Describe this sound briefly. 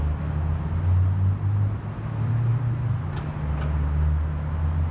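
City street traffic.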